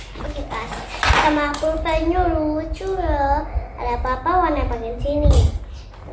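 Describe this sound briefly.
Sharp knocks and clatter of plastic and wooden toys being handled and set down on a table.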